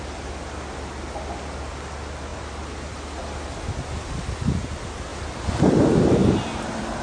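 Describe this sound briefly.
Siamese cat meowing a few short times over a steady low background rumble.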